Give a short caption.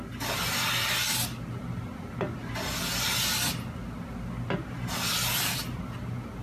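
Bronze-bodied hand plane taking light, even finishing passes on skew across a wooden panel with a sharp blade and set chip breaker.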